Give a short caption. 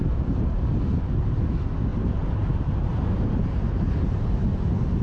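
Steady wind noise rushing over a GoPro's microphone on a moving motorbike, mixed with the rumble of the bike's engine and tyres on the road.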